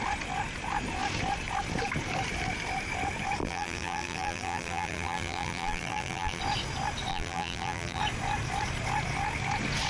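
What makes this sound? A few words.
frog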